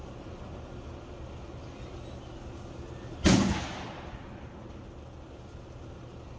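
A single loud gunshot about three seconds in, with a short fading tail, over a steady low rumble.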